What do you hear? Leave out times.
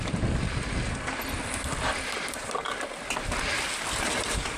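Wind rushing and buffeting over the microphone.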